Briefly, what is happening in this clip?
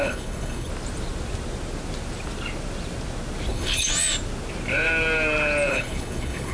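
Sheep bleating.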